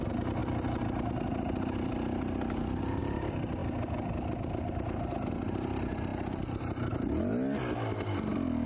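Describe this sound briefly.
Husqvarna dirt bike engine pulling along a trail, its pitch rising and falling with the throttle.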